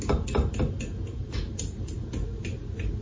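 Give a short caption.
Metal fork tapping and scraping against a glass bowl while mashing lumps out of dry corn muffin mix.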